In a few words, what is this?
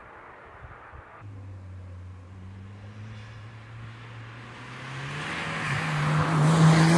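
car engine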